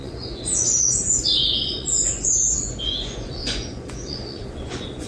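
A small bird twittering: a rapid string of short, high chirps lasting about four seconds, followed by a few faint clicks near the end.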